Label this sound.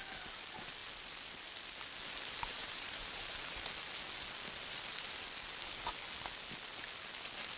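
insects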